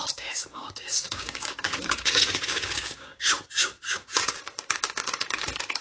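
Fast, close-up whispering mixed with a rapid run of clicking and tapping sounds right at the microphone, a deliberately hurried ASMR trigger.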